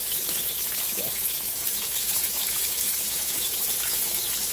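Salmon fillets frying in hot canola oil in a stainless steel skillet: a steady sizzle.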